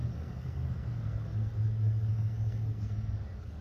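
Steady low rumble of vehicle engines and road traffic close by.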